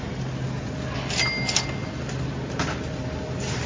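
Shopping cart wheels rolling and rattling over a supermarket floor against a steady low hum of store noise. There are a few sharp clacks about one and a half seconds in and again near three seconds, the first with a brief high beep.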